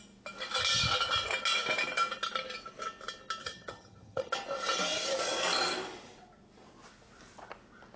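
Metal clinking and ringing from the steel shop crane as its hydraulic bottle-jack ram is pumped to raise the boom. A brief rushing noise follows about four and a half seconds in.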